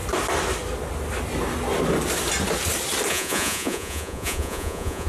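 A flat-pack desk's cardboard shipping carton and panels being handled: two sharp knocks about half a second in, then a run of lighter cardboard rustling, scraping and tapping.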